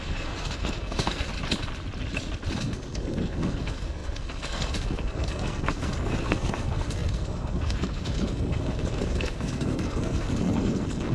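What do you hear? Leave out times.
Wind buffeting a GoPro microphone during a fast bicycle descent on a rough trail. The bike has no suspension, so the frame and parts rattle with constant irregular clicks and knocks over the bumps, and the tyres rumble on the dirt.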